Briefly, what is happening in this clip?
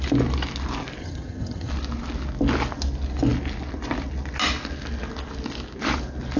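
Hands kneading and squeezing fluffy slime mixed with shaving foam and gel balls: irregular sticky squishes and crackles with sharp snaps.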